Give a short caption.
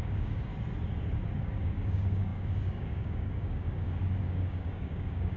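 Steady low road rumble of a Tesla electric car driving through a road tunnel, heard inside the cabin with no engine note.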